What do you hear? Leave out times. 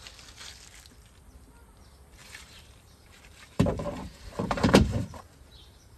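Plastic-cased warning triangle in its plastic wrap being slid and knocked into a hard plastic trunk compartment.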